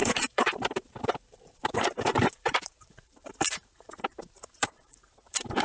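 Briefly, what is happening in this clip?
Hands taking apart an Anet A6 3D printer's frame, played back sped up.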